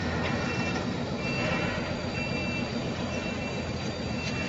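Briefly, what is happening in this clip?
Hino container truck's diesel engine running low and steady as the truck backs down a steep climb after losing power on it.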